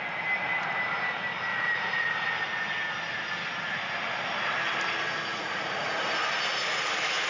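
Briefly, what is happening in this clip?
Boeing 767-300 twin jet engines on the landing rollout.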